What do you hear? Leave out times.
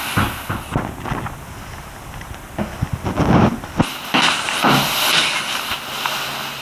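Irregular knocks, thuds and rustling from a camera being handled and carried through the rooms of a house, with a few sharper bangs in clusters.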